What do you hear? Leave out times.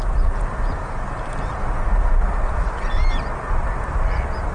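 Boeing 747's four jet engines on landing approach: a deep, steady rumble that grows louder as the airliner comes closer, with a few brief high calls over it.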